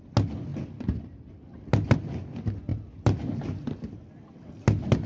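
Aerial firework shells bursting: about seven sharp bangs, some in quick pairs, each trailing off in a rolling echo.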